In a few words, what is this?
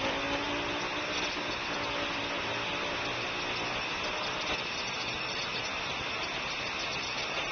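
motorcycle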